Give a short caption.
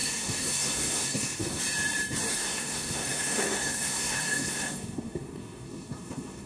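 Passenger train at a station.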